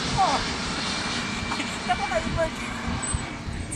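Jet airliner flying low overhead: a steady engine rumble that eases slightly toward the end.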